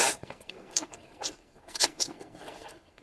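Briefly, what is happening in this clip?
Mukbang eating sounds.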